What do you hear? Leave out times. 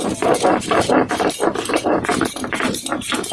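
Stone grinding block worked on a flat stone slab (sil-batta), crushing mustard seed, cumin, chillies, garlic and turmeric into masala: rapid repeated knocks and grating of stone on stone.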